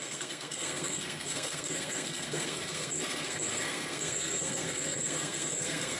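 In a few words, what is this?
sewing machine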